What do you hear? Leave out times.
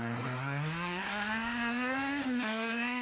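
Rally car engines at full throttle, several cars in turn. The revs rise and drop repeatedly through gear changes and lifts.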